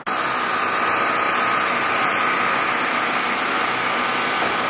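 A car engine running loud and steady, with a steady high whine over it; it starts abruptly just after the beginning.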